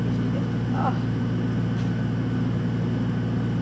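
A steady low mechanical hum, with a short groan about a second in and a faint click about two seconds in.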